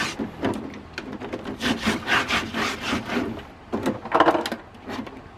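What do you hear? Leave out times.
A stiff bristle brush scrubbing a soaked air-conditioner intake filter in soapy sink water, with quick, steady back-and-forth strokes broken by a few short pauses, working off the last of the dust.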